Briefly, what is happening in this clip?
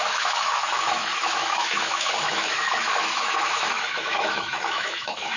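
Whole chicken deep-frying in hot oil in a pot on high flame, the oil sizzling and bubbling hard: frying only to brown the skin, not to cook it through.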